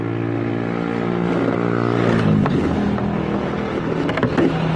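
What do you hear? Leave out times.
Small motorcycle-type engine running under way, heard from on board.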